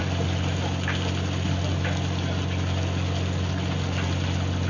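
Ship's deck machinery running with a steady low hum, a sharp metallic click right at the start and fainter ticks about one and two seconds in.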